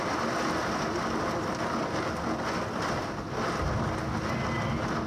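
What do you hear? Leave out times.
Heavy rain pouring down steadily in a severe thunderstorm.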